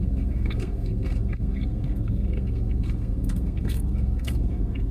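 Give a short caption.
Close-up chewing of fried chicken: many small crunches, clicks and smacks of the mouth, over a steady low hum inside a car.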